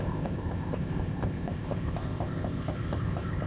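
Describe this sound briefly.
Cat AP655F tracked asphalt paver running and crawling along.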